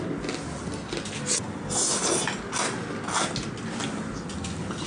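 Close-miked eating sounds: chewing and slurping egg noodles (pancit miki) picked up with chopsticks. A string of sharp mouth clicks and crunches, about two a second, with a longer hissing slurp about two seconds in.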